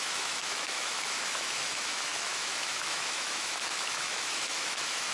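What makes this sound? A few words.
rain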